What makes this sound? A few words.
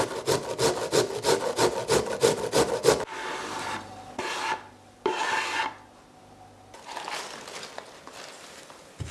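food preparation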